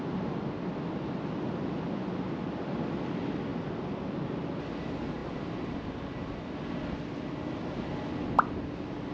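Steady low rumble and wash of a large car ferry getting under way, its engines and the churned water heard from the open deck. A single sharp click about eight and a half seconds in.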